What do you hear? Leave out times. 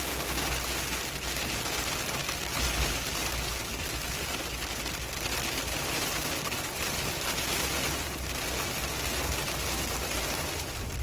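Steady hiss of rain and wet-road tyre noise from a car being driven, over a low engine and road hum.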